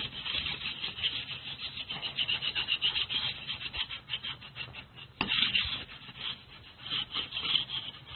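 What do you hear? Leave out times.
A hand-held pad rubbed rapidly back and forth over paper: a fast, scratchy rubbing that goes on in quick strokes.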